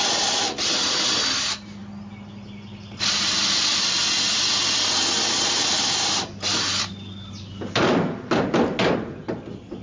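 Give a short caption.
Cordless drill boring holes into a 2x4 wooden board.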